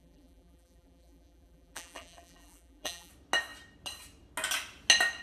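A metal spoon knocking and scraping cooked millet out of a stainless steel saucepan onto plates: about seven sharp, ringing clinks, starting about one and a half seconds in.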